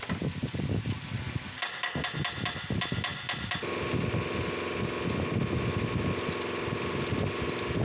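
Hand wrenches working the bolts on a loader gearbox casing: irregular metal knocks, and a quick run of sharp, ringing metallic clicks at about five a second for some two seconds. About halfway through, a steady mechanical hum sets in underneath.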